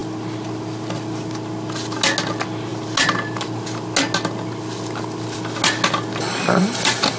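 Sharp knocks, roughly one a second, as a blue-and-gold macaw bites and shoves a broom handle with its beak, over a faint steady hum.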